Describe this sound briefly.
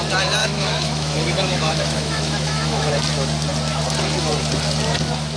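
A steady engine drone running without change, with a crowd talking and calling over it.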